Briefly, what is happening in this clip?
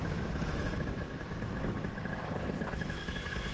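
Loud wind rush over a paramotor's running engine as it glides in low and lands.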